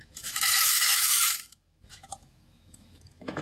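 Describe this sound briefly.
Popcorn being made in a stainless steel pot with a lid.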